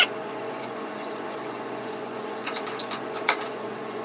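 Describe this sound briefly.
Scattered light metallic clicks and clinks of hand tools working on a VW Beetle's front suspension.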